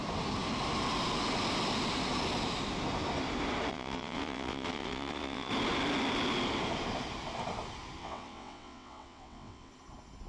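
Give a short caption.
Odakyu 1000 and 3000 series electric commuter train passing through a station at speed without stopping.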